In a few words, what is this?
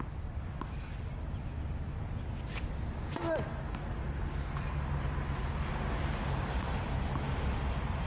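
tennis racket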